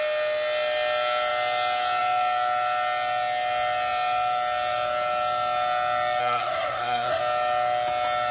Thunderbolt in Fast Wail
Recorded May 23rd 2022 at noon for the 70 year anniversary of the first siren test in Sedgwick County, Kansas. (April 22, 1952)
50-65 feet from the siren.
This thunderbolt was installed in 1952 and remained until sometime between 2012 and 2015 when the siren head was replaced with a newer bolt. The original controls and blower remain, however.
dual-tone-thunderbolt, federal-signal-siren, thunderbolt, Thunderbolt-1000T, thunderbolt-attack, thunderbolt-fast-wail, tornado-siren, tornado-warning-siren, wichita-kansas, wichita-kansas-tornado-siren